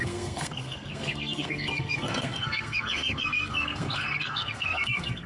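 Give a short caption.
A brooder full of young chicks peeping continuously, many short falling cheeps overlapping.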